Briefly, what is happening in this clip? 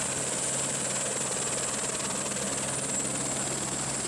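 Single-engine turbine helicopter running on the ground with its rotor turning.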